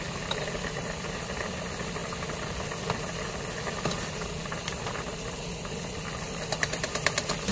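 Pot of seafood boil bubbling steadily at the boil, with a few light clicks and knocks near the end.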